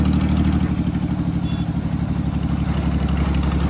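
Mahindra 265 DI tractor's three-cylinder diesel engine running steadily under way, with a low, even pulsing chug.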